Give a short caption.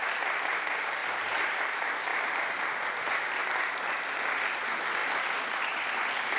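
The final orchestral chord rings away into a moment of silence.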